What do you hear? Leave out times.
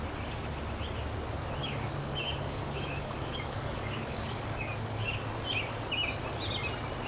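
Steady rushing of a flowing river, with small songbirds chirping and singing on and off above it and a low steady hum underneath.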